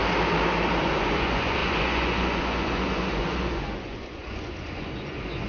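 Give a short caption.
Caterpillar 428F backhoe loader's diesel engine running as the machine drives away along the road.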